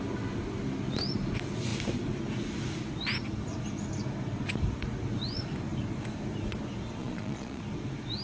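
A bird's short rising chirp, heard four times two to three seconds apart, over a steady low hum, with a few sharp clicks.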